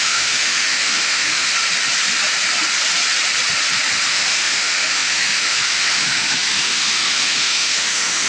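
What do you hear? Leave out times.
Small waterfall falling into a pool: a steady, hissing rush of splashing water.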